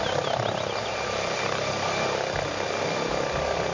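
MD Explorer helicopter hovering, its rotor and turbine making a steady noise.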